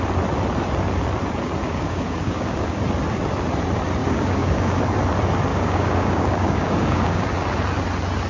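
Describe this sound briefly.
Motorboat engine running steadily with the boat under way, a low steady hum under a broad rush of wind and water.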